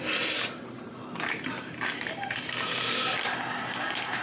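Short hissing breaths blown out through the mouth, with a few faint clicks, from a man with a mouthful of scalding-hot curry.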